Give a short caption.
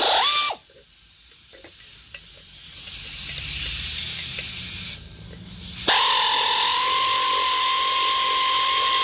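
Pneumatic air ratchet on a pulley nut.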